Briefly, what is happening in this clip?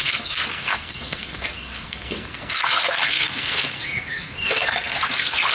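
Water splashing and pouring in bursts.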